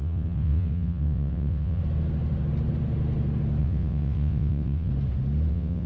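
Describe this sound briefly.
Twin-turbo Nissan 350Z's V6 engine under hard driving, its note climbing and falling several times as the car accelerates and backs off.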